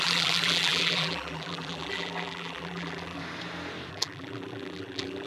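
Passing car on the street: engine hum and road noise swell at the start and fade over the next few seconds. A single sharp crack comes about four seconds in.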